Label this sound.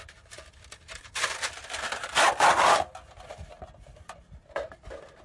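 metal sheet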